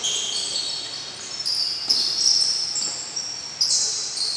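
Sneakers squeaking on an indoor basketball court in many short, high squeaks as players run and cut, with a basketball bouncing a few times.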